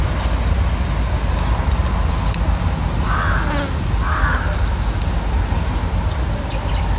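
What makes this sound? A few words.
frying pan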